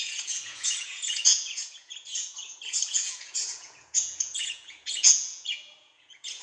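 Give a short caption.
Budgerigar chattering and chirping without a break: a fast, high stream of chirps and warbles.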